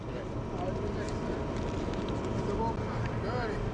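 Street noise that starts suddenly after a brief silence: a steady rush of traffic and wind on the microphone, with voices faint underneath.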